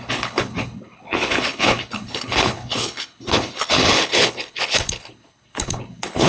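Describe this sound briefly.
Irregular rustling, scraping and light knocks as mesh zip pouches are handled and pushed into a nylon backpack, with small metal clinks from zipper pulls.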